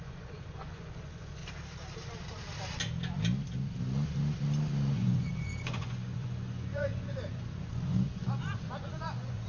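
Off-road 4x4's engine idling, then revved up and back down once over about three seconds during the recovery of a rolled-over vehicle, with another short rev later. Voices are heard near the end.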